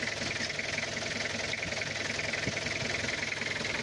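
Turbocharged Toyota Kijang diesel engine idling steadily with an even diesel clatter, soft and not too loud or harsh: the engine running normally after its cylinder head gasket was replaced.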